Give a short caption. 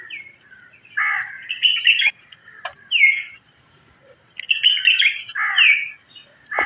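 Birds chirping and calling in short, scattered bursts.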